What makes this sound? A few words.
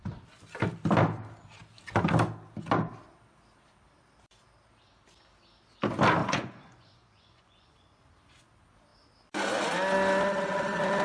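jointer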